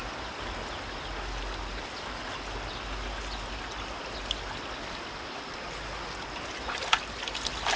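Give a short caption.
Steady rush of flowing river water over a low rumble.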